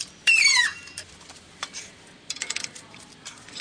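U-joint being pressed together in a shop press: a short, high metal-on-metal squeal that falls in pitch, about half a second in. A few faint clicks follow.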